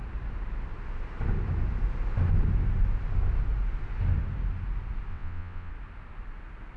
Bruxelles, Belgium - Vilvoorde viaduct
Below the Vilvoorde viaduct. Sound of the traffic. I'm dreaming to go inside and one day it will be true !